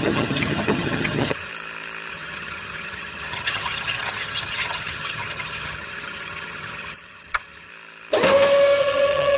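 A small DC gear motor driving a toy string winch starts suddenly about two-thirds of the way in and runs with a steady whine. Before that come rough scraping and rattling noises, then a few scrapes and clicks.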